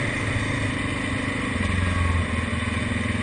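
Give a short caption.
ATV engine running steadily as the quad rides a dirt trail.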